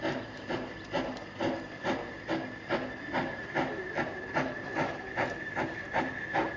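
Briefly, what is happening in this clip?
Narrow-gauge steam locomotive working towards the listener.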